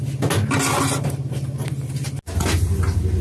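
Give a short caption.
Ballpoint pen drawing lines along a plastic ruler on a sheet, in short scratching strokes with the ruler shifting, over a steady low hum.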